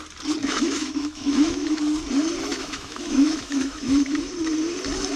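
Electric scooter hub motor whining under full throttle on a steep climb, its pitch wavering up and down as the wheels lose grip on wet leaves. Scattered knocks from the scooter going over roots and bumps.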